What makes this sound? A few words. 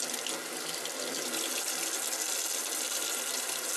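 tap water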